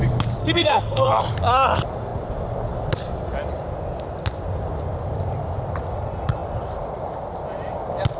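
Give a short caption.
Volleyball being knocked back and forth in a beach volleyball rally.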